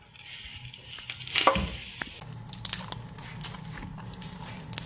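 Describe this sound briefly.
Clear plastic wrapping crinkling and tearing as it is pulled off a new spin-on oil filter, a dense crackle of small clicks and rustles.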